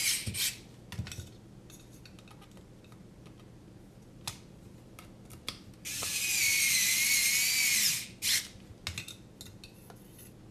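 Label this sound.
electric screwdriver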